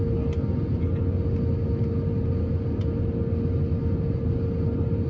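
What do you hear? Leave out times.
Airbus A320 cabin noise by the wing in flight: the steady rumble of the jet engines and rushing air, with a steady mid-pitched hum.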